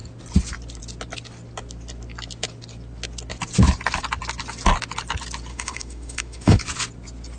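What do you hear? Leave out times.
Gloved hands pressing and smoothing prepreg carbon fibre cloth onto a moulded part: scattered crackles and crinkles of the tacky fabric.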